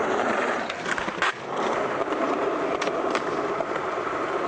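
Skateboard wheels rolling over concrete with a steady rumble, broken by several sharp clacks of the board striking the ground and a ledge, the loudest a little under one and a half seconds in and two more about three seconds in.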